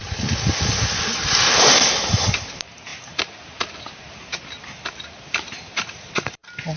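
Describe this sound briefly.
Wooden sticks and bamboo poles being handled and knocked together, with scattered sharp knocks and rustling broken up by several sudden cuts.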